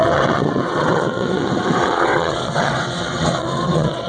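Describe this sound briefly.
SAB Goblin 700 RC helicopter flying aerobatic manoeuvres: its rotor and drive whine sweep up and down in pitch as it flips and passes overhead.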